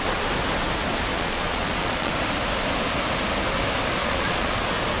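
Steady rush of a river and waterfall: water pouring over rock cascades below High Falls, an even, unbroken hiss.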